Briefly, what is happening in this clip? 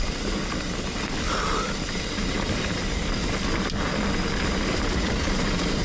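Trek Rail 7 electric mountain bike riding a dirt trail: a continuous rumble of tyres and wind with scattered sharp clicks and rattles.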